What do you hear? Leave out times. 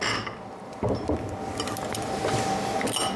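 A hammer striking a metal rivet setter, peening a copper rivet and washer through leather on a steel block.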